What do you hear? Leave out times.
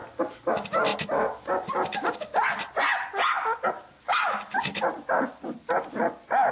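A litter of two-week-old Tibetan Mastiff puppies crying, many short high whines and squeals overlapping one another.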